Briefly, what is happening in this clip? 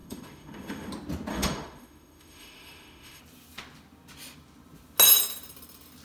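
Refrigerator freezer drawer sliding shut on its runners.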